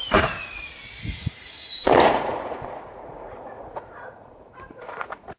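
Consumer firework shells fired from mortar tubes: two sharp launch bangs, a high whistle falling in pitch for about two seconds, then the loudest bang, the shell bursting, whose sound fades out over a few seconds with a few faint pops.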